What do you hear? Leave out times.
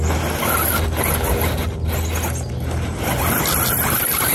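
Radio-controlled Axial Wraith crawler's electric motor and gears whining, the pitch rising and falling with the throttle, with its tyres crunching over dirt and gravel.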